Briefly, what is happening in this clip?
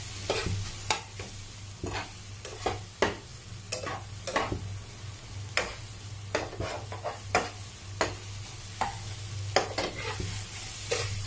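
Egg bhurji (scrambled eggs) sizzling in a frying pan while a spatula stirs and scrapes through it, with many irregular clicks and taps of the spatula against the pan.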